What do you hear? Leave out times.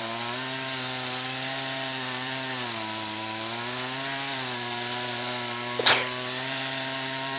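Two-stroke chainsaw dropping back to a low idle.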